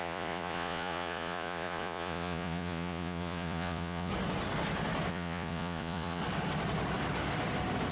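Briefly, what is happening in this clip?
Busy street traffic and engine noise.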